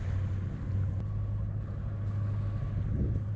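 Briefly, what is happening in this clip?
A sailing yacht's engine running steadily under motor, a low even hum, with water rushing past the hull and wind on the microphone.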